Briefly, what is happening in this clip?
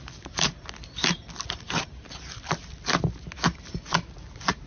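White slime being squeezed and kneaded by hand, giving off a steady run of sharp pops and clicks.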